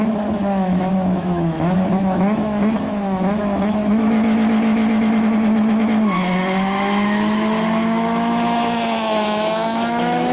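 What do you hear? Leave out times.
A car's engine held at high revs, its pitch wavering up and down.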